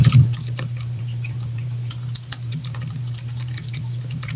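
Computer keyboard typing, a quick run of key clicks for the first half second, then only faint scattered clicks over a low steady hum.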